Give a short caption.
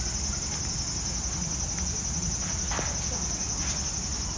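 Steady high-pitched buzzing of insects.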